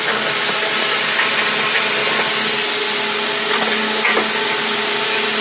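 Hand screwdriver tightening screws into a washing machine's sheet-metal frame: a few light metallic clicks, the loudest about three and a half seconds in, over a faint steady hum.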